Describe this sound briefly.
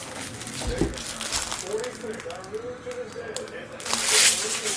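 Foil trading-card pack wrappers crinkling in two stretches.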